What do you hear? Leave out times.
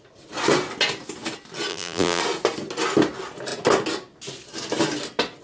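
Handheld rotary tool with a cut-off disc grinding into the rusted steel of a helmet, its whine wavering under load.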